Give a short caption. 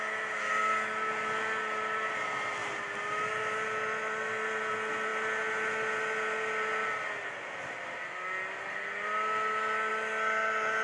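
Snowmobile engine idling.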